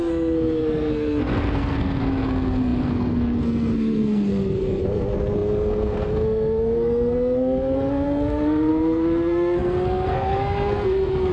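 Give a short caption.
600cc road-racing motorcycle engine pulling hard, heard from an onboard camera.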